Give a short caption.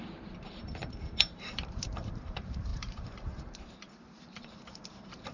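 Irregular metallic clicks and clinks of hand tools and parts being worked on the steel swing cylinder mounting of a John Deere 710D backhoe during cylinder installation.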